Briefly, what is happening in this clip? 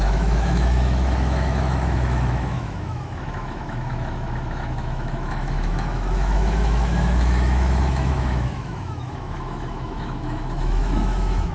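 Caterpillar motor scraper's diesel engine running with a deep rumble, its speed rising and falling several times as it is revved and eased off.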